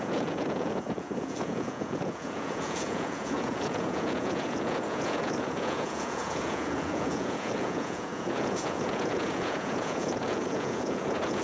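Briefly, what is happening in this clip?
Siemens Combino low-floor tram running steadily, heard from on board: an even rumble of wheels and running gear on the rails.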